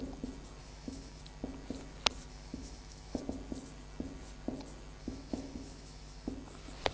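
Marker pen squeaking and scratching across a whiteboard in many short strokes as words are written, with a sharper tick about two seconds in and another near the end. A steady low hum runs underneath.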